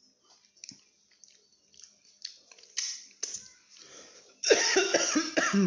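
Soft eating noises (lip smacks and chewing clicks) from a man eating chicken feet in spicy rica sauce. About four and a half seconds in comes a loud wordless vocal reaction that wavers and then falls in pitch, a reaction to the chilli heat.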